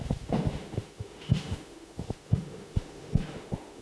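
A few dull, low thumps at uneven intervals, the three loudest roughly a second apart, with smaller knocks between them over a faint steady hum.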